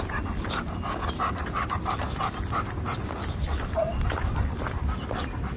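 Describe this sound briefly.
Alaskan Malamute panting in quick, short breaths while walking on a leash, with scattered light clicks.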